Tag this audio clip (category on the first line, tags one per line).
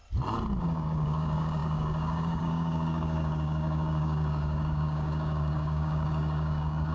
Sound effects > Vehicles
automobile
car
engine
Ferrari
ignition
motor
start
vehicle